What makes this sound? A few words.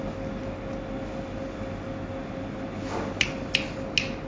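clicks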